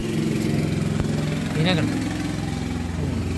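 A motor running steadily with a low hum, and a brief voice sound about two seconds in.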